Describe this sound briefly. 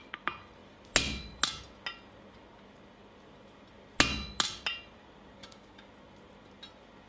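Hand hammer striking a slot punch driven through a hot steel bar on an anvil, each blow a sharp, ringing metal clang. The blows come in short groups of a few strikes.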